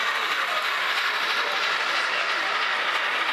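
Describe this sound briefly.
Model train cars rolling along the layout track: a steady rolling noise of small wheels on the rails.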